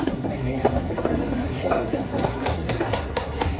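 Indistinct voices of people talking in a hall, with scattered sharp clicks, more frequent in the second half.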